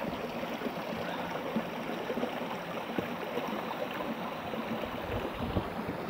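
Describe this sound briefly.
Steady rush and babble of a moorland stream's running water, with small irregular splashy ticks through it.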